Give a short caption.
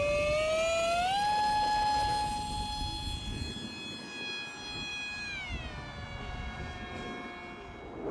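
Radio-controlled model biplane flying.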